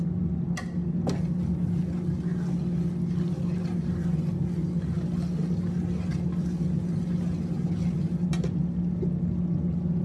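Steady low mechanical hum, with a metal spoon knocking against a large aluminium cooking pot a few times, twice about a second in and once near the end, as a simmering curry is stirred.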